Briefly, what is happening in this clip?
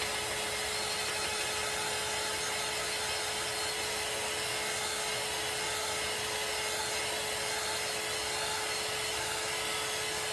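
Small handheld electric dryer blowing steadily, a rush of air with a steady hum, drying freshly applied chalk paste on a stencil.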